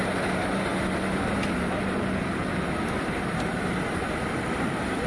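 Heavy diesel engines of buses and a truck idling on a ferry deck: a steady low rumble with a hum that fades out about two seconds in.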